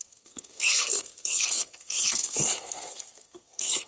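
Scratchy rustling and scraping bursts from pruning work on a maesil (Japanese apricot) tree's branches, coming a couple of times a second with a short lull in the middle.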